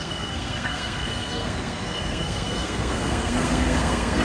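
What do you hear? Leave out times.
City street traffic.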